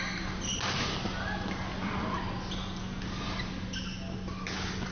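Badminton rackets striking a shuttlecock during a doubles rally, one sharp loud crack about a second in and lighter hits later, with short squeaks of court shoes on the floor. A steady low hum runs underneath.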